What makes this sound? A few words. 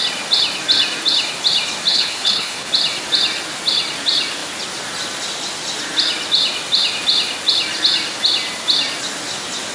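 animal call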